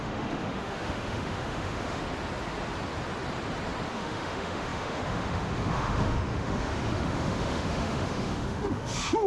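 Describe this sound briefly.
Sea waves surging and breaking over a sandstone rock ledge, a steady wash of surf with wind buffeting the microphone.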